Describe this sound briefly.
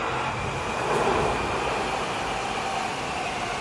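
Electric commuter train running past on an elevated steel rail bridge.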